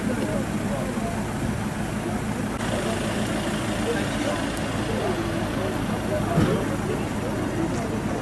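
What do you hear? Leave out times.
A vehicle engine idling steadily.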